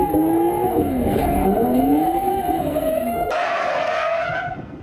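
Drift car sliding sideways with its tyres squealing in a steady high note while the engine revs rise and fall underneath. The sound fades out near the end.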